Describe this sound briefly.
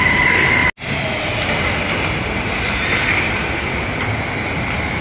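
Electric metro train at an elevated platform.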